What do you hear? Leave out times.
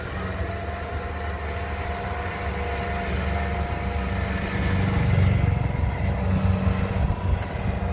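Kubota DC-70 combine harvester's diesel engine running steadily as the machine harvests rice, with the whirr of its cutting and threshing gear.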